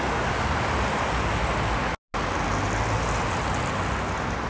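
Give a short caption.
Steady city road-traffic noise from cars and buses passing on a wide street, with a constant low rumble.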